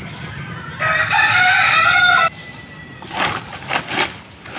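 A rooster crows once, about half a second in: one call about a second and a half long. A few short knocks follow near the end.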